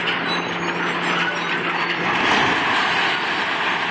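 A steel-framed industrial building collapsing as a hydraulic excavator pulls it down: over the excavator's steady engine hum, about two seconds in comes a long, loud crashing rush of falling steel and debris.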